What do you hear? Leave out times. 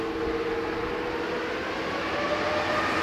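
Boeing 747-400's four Pratt & Whitney PW4056 turbofans running as the jet rolls out on a wet runway after landing.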